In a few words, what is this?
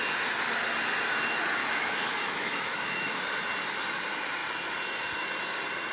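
leaf blower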